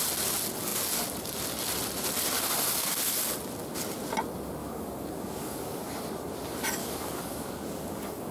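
Plastic bag rustling as it is handled, for about four seconds, followed by two short clicks a few seconds apart.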